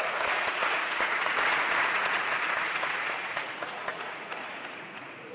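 Spectators applauding as a badminton rally ends. The clapping swells at once, holds for about three seconds, then dies away gradually.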